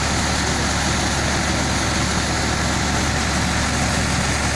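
Mahindra 595 DI tractor's diesel engine running steadily, driving a grain thresher through its power take-off. The engine's low drone mixes with the thresher's steady whirring rush.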